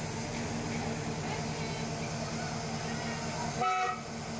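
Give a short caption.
Engine of Virginia & Truckee McKeen motorcar No. 22 idling with a steady, even throb.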